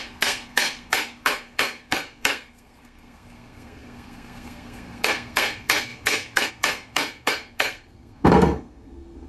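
Sharp taps on a 3D-printed plastic bath bomb mold, about three a second, in two runs of about nine taps, then one heavier thump near the end: knocking to loosen a bath bomb that is stuck fast in the mold.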